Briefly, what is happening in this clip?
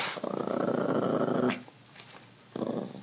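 A maltipoo growling.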